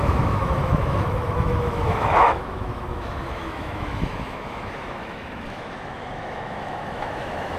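Wind and riding noise from an electric fat-tire bike under way, with a faint whine sliding down in pitch. About two seconds in there is a brief brighter burst, then the rush drops to a quieter, steady level.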